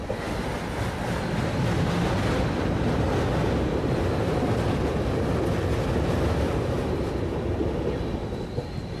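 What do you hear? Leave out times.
Humsafar Express coaches running at speed, heard from an open coach doorway: a steady rumble of wheels on rails mixed with rushing air.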